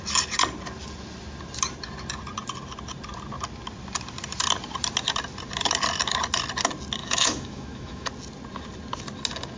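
Small metal screws and the metal print-head housing being handled as the print-engine screws are fastened down, giving scattered light clicks and taps. A sharper click comes about seven and a half seconds in.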